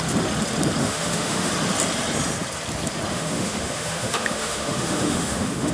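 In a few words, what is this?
off-road vehicle engine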